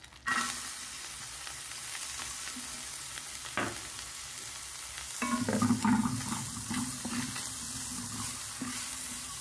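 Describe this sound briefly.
Chopped red onion frying in hot oil in a stainless steel pan.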